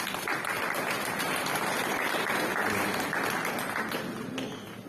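Audience applauding, a dense patter of many hands clapping that swells and then dies away about four to five seconds in.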